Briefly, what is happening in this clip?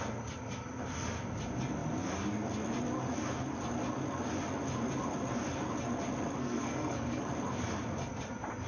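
Automatic reel-fed punching machine running as it punches a reel of PE-coated paper-cup board: a steady mechanical drone with repeated clicking and clatter.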